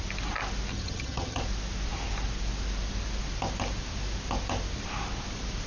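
Computer mouse clicking a few times, in quick pairs of sharp clicks.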